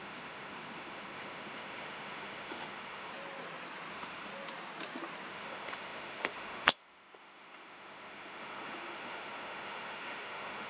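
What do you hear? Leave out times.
Steady outdoor insect chorus, a continuous buzz with a faint, evenly pulsing high note.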